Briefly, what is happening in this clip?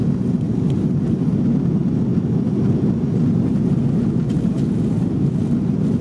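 Cabin noise of an Airbus A340-600 climbing out: a steady low roar of airflow and its four Rolls-Royce Trent 500 engines.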